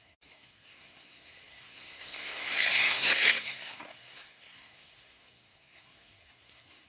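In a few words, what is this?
clap net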